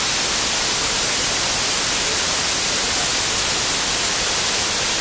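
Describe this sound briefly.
Loud, steady static hiss like white noise, even and unchanging, strongest in the high frequencies, covering the whole sound track with no other sound audible.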